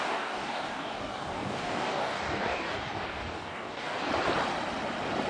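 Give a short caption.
Small waves washing onto a sandy shore.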